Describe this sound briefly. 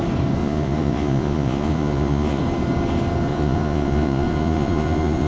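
Cummins ISBe diesel engine of an Alexander Dennis Enviro200 Dart bus running steadily, with a constant tone over a low rumble.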